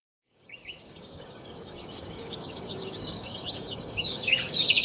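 Birds chirping and twittering over a steady background hiss, fading in at the start, with a fast trill near the end.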